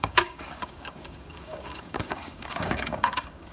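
White plastic storage-box panels clacking and knocking together as they are handled, with sharp clicks about half a second in. Around two and a half seconds in, cardboard packaging rustles and scrapes as hands reach into the box.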